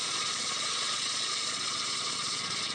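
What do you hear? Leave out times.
Homemade portable sawmill.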